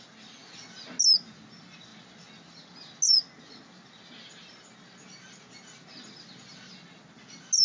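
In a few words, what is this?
star finch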